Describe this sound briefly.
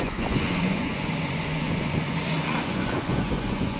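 Hyundai HX360L crawler excavator's diesel engine running under working load, its note dipping and recovering as the hydraulics swing the boom and work the bucket while loading soil into a dump truck, with a few knocks.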